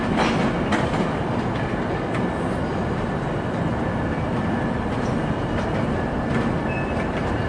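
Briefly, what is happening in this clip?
GO Transit bilevel passenger train rolling slowly through the station tracks: a steady wheel-and-rail rumble with clacks over rail joints and switches and brief high wheel squeals.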